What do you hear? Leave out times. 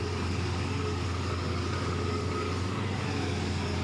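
Excavator's diesel engine running steadily, with scattered metallic clinks and knocks from the demolition work.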